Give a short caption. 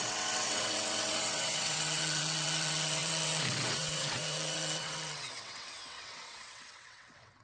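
String trimmer running at full speed, its line whipping and cutting through weeds, with many short strikes against the ground and stems.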